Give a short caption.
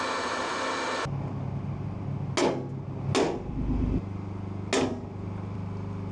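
A corded electric drill runs briefly and stops.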